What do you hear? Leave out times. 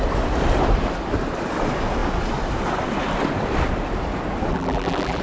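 Choppy sea surf washing and breaking against rocks, with strong wind buffeting the microphone as a steady low rumble.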